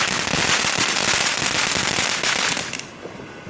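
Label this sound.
firework fountain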